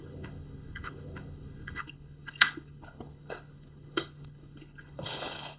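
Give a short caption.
Close-miked eating: chewing Japanese curry rice and crunching into crispy breaded katsu cutlets, with scattered sharp crunches and several longer bursts of crunching.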